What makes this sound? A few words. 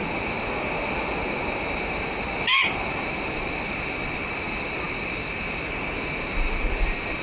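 currawong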